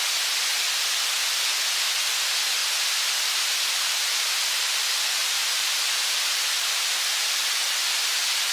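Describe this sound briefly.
Steady rush of river water over rapids: an even, unbroken hiss with little bass.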